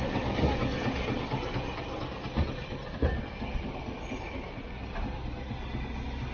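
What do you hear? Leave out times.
Streetcar passing close by on street-running track.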